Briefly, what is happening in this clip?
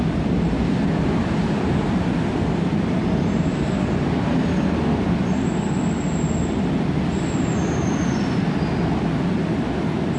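Seoul Subway Line 1 electric train running along the platform behind the screen doors.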